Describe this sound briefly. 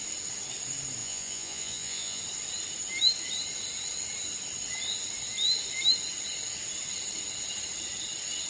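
Steady high-pitched insect chirring.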